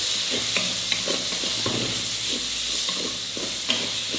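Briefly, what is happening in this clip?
Potato cubes sizzling in hot oil in a pressure cooker as a spatula stirs them.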